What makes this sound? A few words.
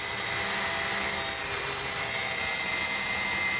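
angle grinder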